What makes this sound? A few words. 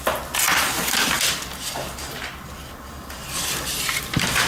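footsteps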